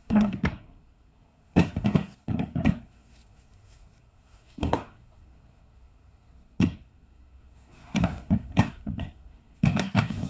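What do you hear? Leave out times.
Handling noise from gloved hands working at an electric cooker's sheet-metal back and terminal block: irregular bursts of rubbing and scraping.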